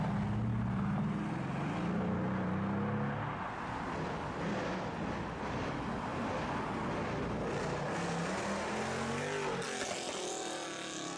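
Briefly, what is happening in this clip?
Performance car engines revving and accelerating past on a street, their pitch rising and falling.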